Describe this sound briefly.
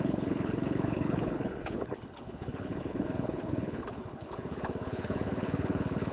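Small motorcycle engine running along a rough dirt track.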